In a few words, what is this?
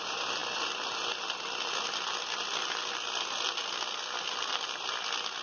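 electric drill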